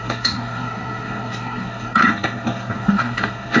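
A can of mixed vegetables being opened by hand: a few faint clicks, then one sharp metallic snap about two seconds in, over a low steady hum.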